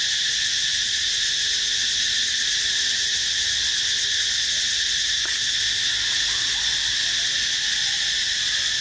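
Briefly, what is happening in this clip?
A loud, steady chorus of insects, a continuous high-pitched drone that holds unchanged throughout.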